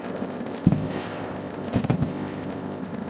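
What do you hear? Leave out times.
Large aerial firework shells bursting several hundred metres away: about half a dozen sharp reports spread through, over a steady hiss.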